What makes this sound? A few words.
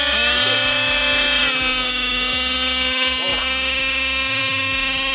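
RC car engine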